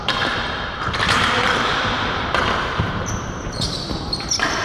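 Ball hockey play on a bare concrete arena floor: sharp knocks of plastic sticks and the hard ball striking the floor, several times, echoing in the large hall.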